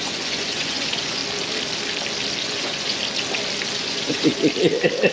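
Battered pork chops shallow-frying in hot canola oil: a steady sizzle with fine crackling. A voice comes in near the end.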